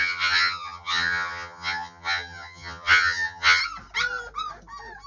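Young puppies yipping and squealing as they play-fight, a dense run of short, high calls that bend in pitch, several a second and often overlapping.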